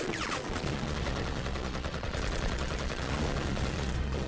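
Gun battle: dense, continuous volleys of rifle and rapid automatic gunfire, shots following each other with no pause.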